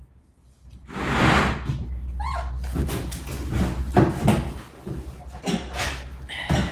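Knocks, bumps and rustling from handling baby monkeys and things on a table, with a short rising squeak a little under two and a half seconds in; a plastic bag of fruit rustles near the end.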